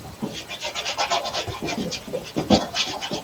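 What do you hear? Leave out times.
Paintbrush scratching faintly across an acrylic painting in a run of short, quick strokes.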